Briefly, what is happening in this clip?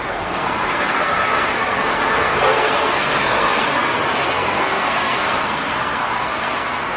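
HLF 20 rescue fire engine sounding its siren and horn continuously as it drives away.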